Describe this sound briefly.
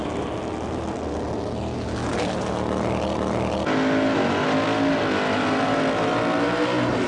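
Drag-racing cars launching hard from the line, engine pitch rising again and again as they pull through the gears. Several runs follow one another, each starting and stopping abruptly.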